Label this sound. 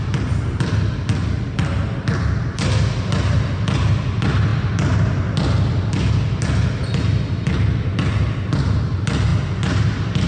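basketball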